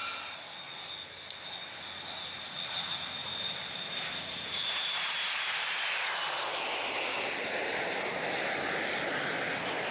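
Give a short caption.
MQ-25 Stingray's turbofan engine: a steady high whine.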